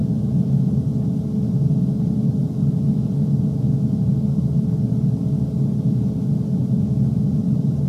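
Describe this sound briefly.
Steady, even mechanical hum with a few steady tones in it, unchanging in level, with a couple of faint clicks.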